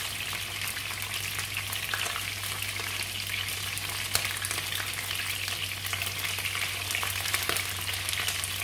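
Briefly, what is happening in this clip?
Chopped red snapper head pieces shallow-frying in hot oil in a wok, nearly browned: a steady sizzle with frequent small crackling pops, over a low steady hum.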